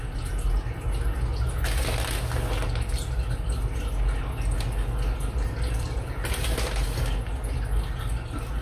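Grated cheese being spread by hand over a dish, with two short rustles a few seconds apart over a steady low hum.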